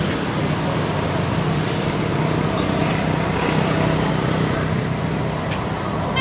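Steady outdoor background noise with a low hum, like distant traffic. A short, high-pitched squeal comes near the end.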